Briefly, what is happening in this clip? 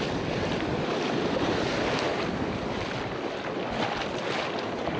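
Ocean surf washing in the shallows, with wind buffeting the microphone in uneven gusts.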